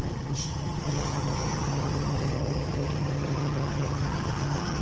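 Steady rumble of road traffic, with a sharp click about half a second in.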